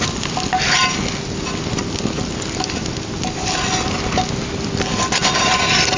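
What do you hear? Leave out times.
Food sizzling and bubbling in a frying pan over a wood fire.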